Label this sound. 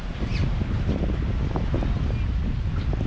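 wind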